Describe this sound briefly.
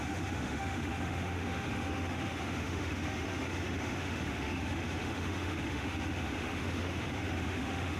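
GEK-class diesel-electric locomotive standing and idling steadily, with a thin steady whine over the engine.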